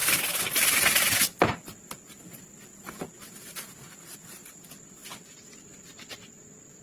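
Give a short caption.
Hand sanding of Mauser rifle parts: long runs of rasping rubbing strokes, broken by short pauses. Before them come a few sharp knocks as parts are handled, and after them a few faint clicks.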